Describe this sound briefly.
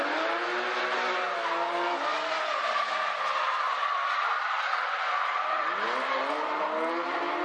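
Drift cars sliding through corners in a tandem run. The engines rev up and down constantly over the haze of screeching tyres.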